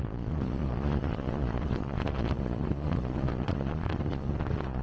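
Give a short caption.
Loaded freight train running past: a steady rumble of steel wheels on rail with rapid clacks over the rail joints, and wind buffeting the microphone.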